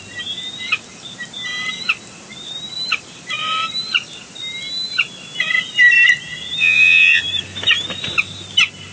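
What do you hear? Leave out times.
Bald eagles calling: a long run of high, thin chirping and piping calls.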